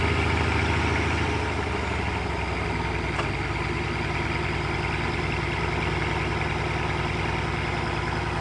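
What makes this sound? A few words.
car engine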